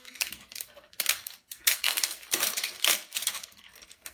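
Plastic wrapping on an LOL Surprise ball toy crinkling and crackling as it is handled and peeled off, in irregular clicks and rustles, busiest in the middle and thinning out near the end.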